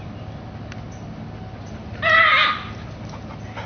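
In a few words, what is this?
dog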